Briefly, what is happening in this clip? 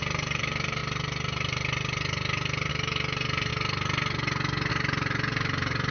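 Small engine running steadily.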